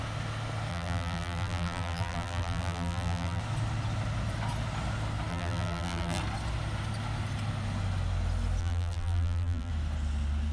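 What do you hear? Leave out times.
Shantui crawler bulldozer's diesel engine running steadily as it pushes soil.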